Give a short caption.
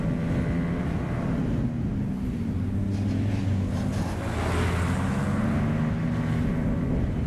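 Motorcycle engine heard from the rider's seat while riding, its pitch stepping up and down with throttle and gear changes.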